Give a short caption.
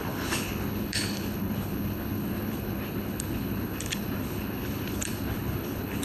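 Sharp snips and cracks of nail nippers and pliers biting through a thick, crumbling toenail.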